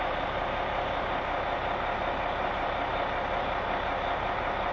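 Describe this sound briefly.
Caterpillar C13 diesel engine of a concrete mixer truck idling steadily while the hydraulic fold-down chute folds up, with creaking from the moving chute.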